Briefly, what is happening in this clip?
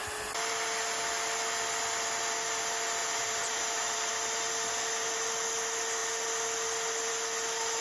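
The 710 W router spindle of a desktop CNC router runs at speed with a steady high whine and a hiss, while a 1/4-inch two-flute flat end mill cuts a contour through walnut.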